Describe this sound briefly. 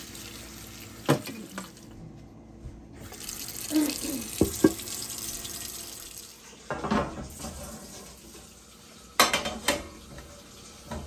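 Kitchen work sounds.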